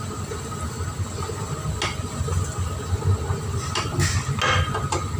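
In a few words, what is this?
cooking pot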